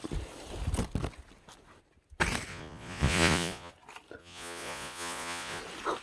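Leaves and branches rustling and crunching as someone pushes through fruit trees, in a few uneven bursts with the loudest about two and a half seconds in, then a softer steady rustle.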